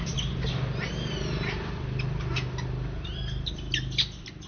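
Baby macaque calling in high-pitched squeaks: one rising-and-falling squeal about a second in, then a quick run of short squeaks near the end as it is pulled off the curtain.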